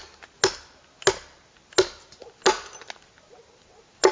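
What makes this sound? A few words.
axe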